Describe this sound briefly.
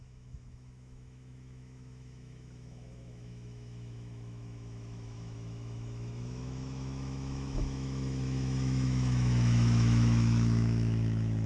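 Off-road vehicle engines, an ATV and a side-by-side UTV, coming up a dirt trail.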